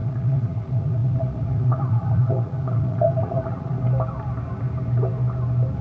Gabaldón, Cuenca, España - Abandoned oil borehole
Two contact microphones placed on an oil borehole.
4 January 2004, ~16:00